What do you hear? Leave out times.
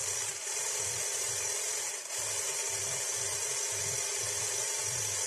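Sewing machine running at a steady speed for free-motion embroidery, the needle stitching with a fast, regular beat as gold thread fills in a leaf motif on hooped fabric. The sound cuts out briefly a few times.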